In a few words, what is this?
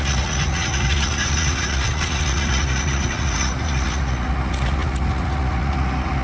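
combine harvester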